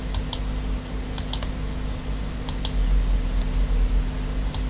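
Computer mouse button clicking as vertices are picked one by one: four pairs of quick clicks, spread out over the few seconds. A steady low hum runs underneath.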